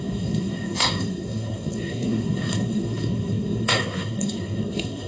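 Thin seasoning gravy pouring and dripping from a small pan onto cooked rice in a steel bowl, with soft wet drips and two sharp clicks, about half a second in and near three and a half seconds in.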